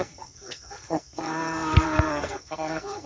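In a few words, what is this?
chicken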